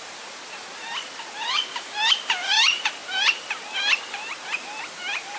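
Red-shafted northern flicker calling: a quick series of about fifteen short, upslurred squeaky notes, three or four a second, starting about half a second in, loudest in the middle and fading toward the end.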